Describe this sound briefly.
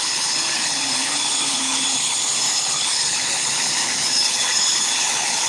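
Handheld hair dryer running steadily, blowing hair dry: a constant airflow noise with a high motor whine.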